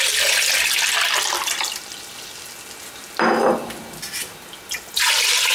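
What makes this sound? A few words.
pouring water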